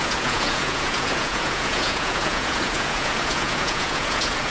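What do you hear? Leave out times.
Steady rain on a car's windshield and roof, heard from inside the moving car, with scattered sharper clicks of single drops.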